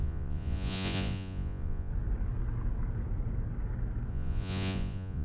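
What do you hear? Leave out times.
Steady low rumble of a car driving on a rough country road.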